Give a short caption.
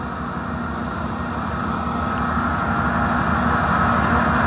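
Train locomotive approaching, its low engine rumble and steady hum growing steadily louder as it nears.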